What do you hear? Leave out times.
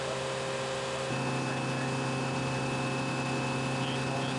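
Military jets in formation flying overhead.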